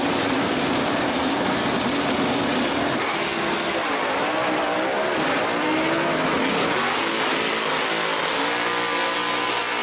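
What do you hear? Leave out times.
A 1968 Camaro drag car's engine running loud at a steady, slightly wavering pitch.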